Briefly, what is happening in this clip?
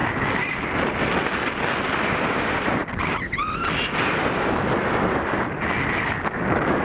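Steady airflow rushing over the camera microphone in paraglider flight, loud and even.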